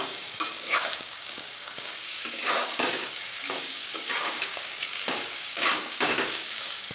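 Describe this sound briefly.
Dry fish frying in a wet onion-and-spice masala in a kadai, sizzling steadily, while a metal spatula scrapes and knocks against the pan in irregular strokes as the fish is stirred and turned.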